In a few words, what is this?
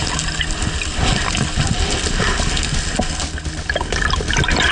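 underwater water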